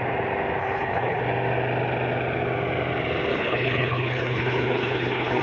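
B-25 Mitchell bomber's twin radial piston engines and propellers running in a low flyby. The pitch falls over the last few seconds as the plane passes overhead.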